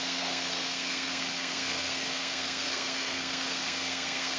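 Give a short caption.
Self-serve car wash high-pressure wand spraying water: a steady rushing hiss with a constant low hum underneath, unbroken throughout.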